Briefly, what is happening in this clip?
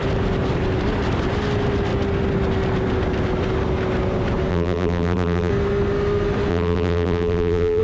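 Car engine running hard on a race track.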